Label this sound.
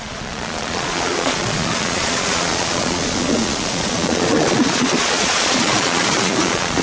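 water splashing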